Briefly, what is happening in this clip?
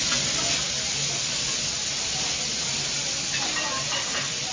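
Kobe beef slices sizzling steadily on a hot teppanyaki iron griddle.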